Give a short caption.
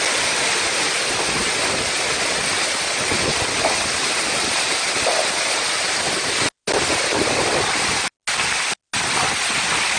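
Storm wind and heavy surf from a cyclone.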